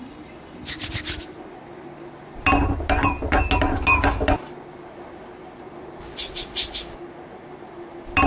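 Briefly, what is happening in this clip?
Two runs of quick, light clinks and clatters of glassware and dishes being handled.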